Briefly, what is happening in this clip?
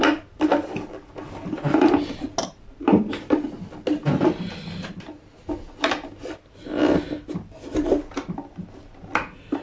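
Handling noise from feeding a toggle switch and its wiring through the f-hole of a hollow-body electric guitar.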